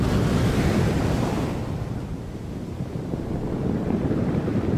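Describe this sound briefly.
Sea waves washing onto a beach, with wind on the microphone.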